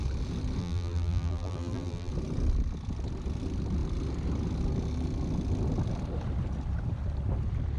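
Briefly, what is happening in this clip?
Boat under way at trolling speed: the Evinrude E-TEC 90 hp outboard running steadily as a low drone, with wind buffeting the microphone and water rushing past the hull.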